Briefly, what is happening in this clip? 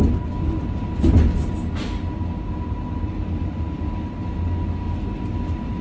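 Passenger train running along the track, heard from the driver's cab.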